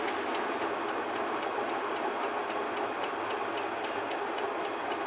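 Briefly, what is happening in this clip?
Metal lathe running with a cylinder head bolted to its faceplate and spinning: a steady mechanical whir with faint, evenly spaced clicks.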